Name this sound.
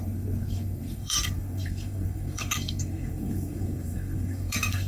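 spoon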